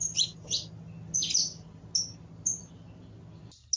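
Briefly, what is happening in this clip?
Saffron finch singing.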